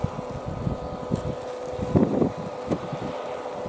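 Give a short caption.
Wind buffeting the microphone in irregular low gusts, over a faint steady hum.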